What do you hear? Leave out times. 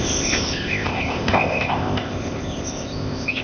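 Outdoor rural ambience with a few short bird chirps.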